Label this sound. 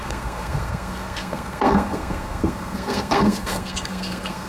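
hooves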